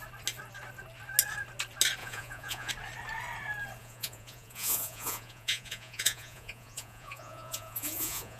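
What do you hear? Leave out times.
Eating sounds: chopsticks clicking against ceramic bowls, with chewing and slurping of noodles. A rooster crows several times in the background over a steady low hum.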